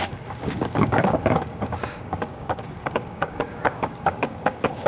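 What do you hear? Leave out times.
Longboard wheels rolling on pavement, clacking in a fast, even series over sidewalk joints for most of the ride, over a steady rolling rumble.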